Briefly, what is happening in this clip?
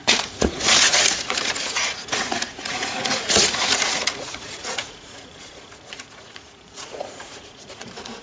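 Tissue paper crinkling and rustling as sneakers are lifted and handled in their cardboard shoebox.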